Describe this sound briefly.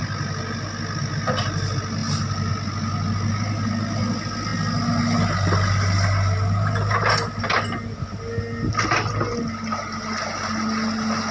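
SANY SY55C mini excavator's diesel engine running steadily under hydraulic work.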